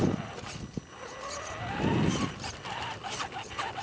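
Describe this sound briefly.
Traxxas Slash 2WD electric RC truck driving hard, heard from its own onboard camera: a motor whine that rises in pitch as it speeds up, over constant clattering and rattling from the wheels and body on brick paving, with several low rumbling surges.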